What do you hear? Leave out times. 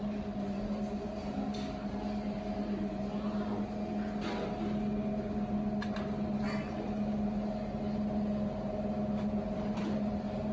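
Steady machine hum from a refrigerated food display case, a low drone with a fainter higher whine over it. Scattered light clicks and clinks of tableware are heard over the hum.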